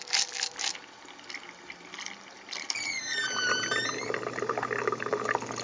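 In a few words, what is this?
stones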